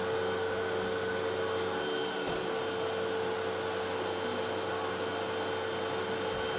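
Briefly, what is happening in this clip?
Vacuum cleaner running steadily on a rug, its motor whine shifting slightly in pitch a couple of times.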